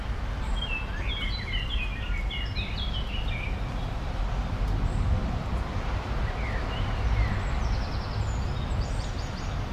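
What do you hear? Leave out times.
Steady low background rumble and hiss, with high chirps and short rapid trills coming in scattered clusters throughout.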